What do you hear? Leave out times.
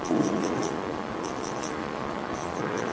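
Marker pen writing on a whiteboard: quick runs of short strokes as each word is written, with pauses between words.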